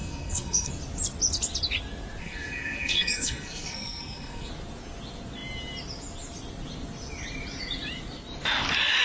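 Woodland birds chirping and singing over a steady low outdoor rumble. Near the end a loud sudden sound cuts in, its pitch falling sharply.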